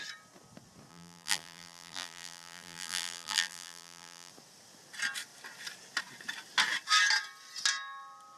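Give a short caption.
Metal shovel scraping and scooping through soil and charcoal: a run of sharp scrapes and crunches.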